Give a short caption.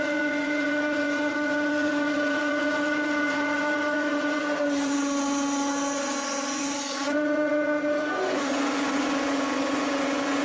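Hydraulic press pump and motor running with a steady, pitched hum, played in reverse.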